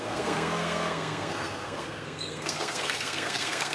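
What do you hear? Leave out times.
Water pouring in a stream from a blue container into a metal basin, splashing steadily as the basin fills.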